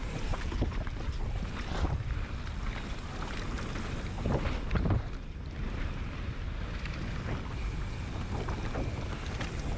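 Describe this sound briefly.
Wind buffeting the microphone of a camera riding on a mountain bike descending at speed on a rough dirt and grass trail, over a steady rumble of tyres and drivetrain rattle with frequent small knocks from bumps.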